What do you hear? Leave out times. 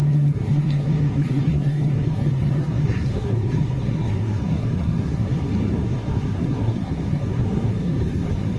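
Cabin noise of an ATR turboprop airliner on final approach to landing: the engines and propellers make a steady, loud drone with a strong low hum and a faint thin whine above it.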